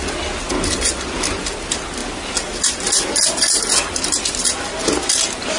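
Makeup brush sweeping over skin: faint, scratchy brushing strokes, a few short ones, most of them about two and a half to three and a half seconds in.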